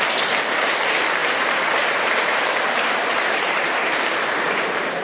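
Audience applauding, a steady clapping that eases off near the end.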